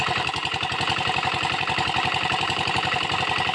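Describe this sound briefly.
Comet 5 HP single-cylinder diesel engine running steadily under load, driving a water pump, with a rapid, even exhaust beat. Water rushes from the pump's outlet pipe.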